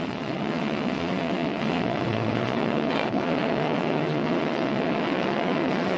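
Subway train running beside a platform: a loud, steady rumble and clatter of wheels on rails.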